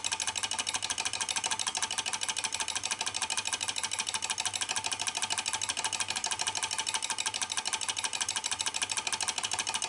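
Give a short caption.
Small Stirling hot-air beam engine started by a flick of its flywheel: a few uneven clicks.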